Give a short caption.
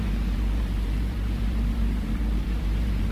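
Steady low electrical hum with an even background hiss from the recording itself, with no other sound.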